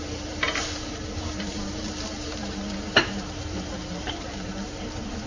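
Steaks sizzling on the plate of a Power XL smokeless indoor electric grill, a steady hiss. A clatter of metal tongs comes about half a second in as a steak is turned, and a sharp click comes about two and a half seconds in. A low steady hum runs underneath.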